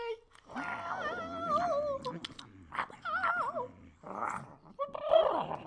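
Dog-like whimpering and growling: a string of short calls whose pitch wavers and wobbles, with brief gaps between them.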